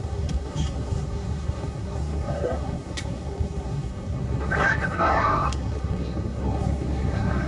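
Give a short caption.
A fishing boat's engine running steadily under way.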